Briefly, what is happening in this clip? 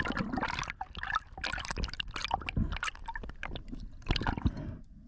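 Water gurgling and sloshing over an underwater camera as the diver moves, in irregular surges broken by short clicks and crackles. Heard from underwater.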